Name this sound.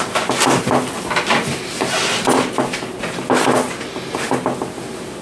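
kitchen utensils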